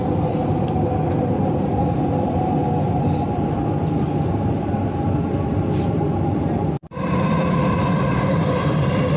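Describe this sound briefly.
Dubai Metro train running between stations, heard from inside the car: a steady rumble with a steady whine.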